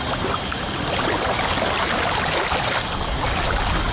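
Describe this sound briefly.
Ultrasonic dental scaler working along lower front teeth to strip black smoker's tartar, its water spray hissing steadily with wet sucking and splashing from the suction.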